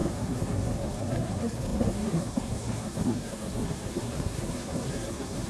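Vintage ex-Leeds electric tram running along the track, heard on board: a steady low rumble from the wheels on the rails.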